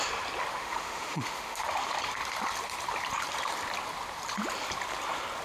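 Small stream trickling steadily, with a few faint short knocks and one brief low falling sound about a second in.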